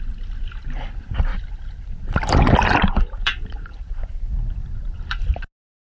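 Water sloshing and bubbling, heard underwater, over a low rumble, with a louder rush of water about two and a half seconds in. The sound cuts off abruptly to silence near the end.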